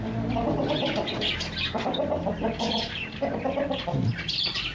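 Chickens clucking: a run of short, irregular calls as hens and roosters move about.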